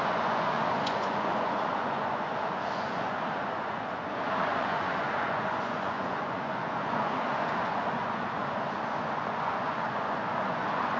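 Steady rushing noise while cycling through city streets: wind and road noise with traffic, dipping slightly and swelling again about four and a half seconds in.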